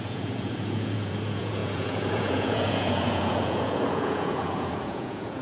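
Distant road vehicle passing, its engine and road noise swelling one and a half to two and a half seconds in and fading toward the end, over a steady low hum.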